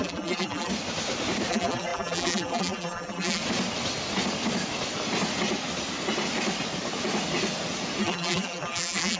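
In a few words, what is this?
freight train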